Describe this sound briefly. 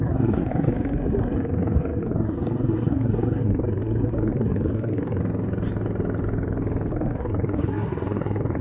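Engine of a motorised outrigger boat (bangka) running steadily, a constant hum.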